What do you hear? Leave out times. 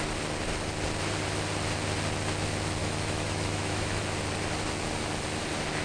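Propeller airplane's piston engine running steadily in the climb after take-off, its drone holding one pitch throughout over a continuous rush of wind and air noise.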